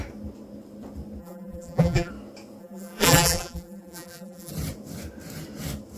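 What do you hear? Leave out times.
Knocks and clatters of sink drain pipe pieces being worked loose and set down in the cabinet under a kitchen sink.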